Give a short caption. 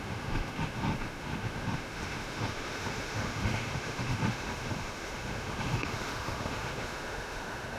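Small waves washing and splashing against the boulders of a rock jetty, with wind buffeting the microphone.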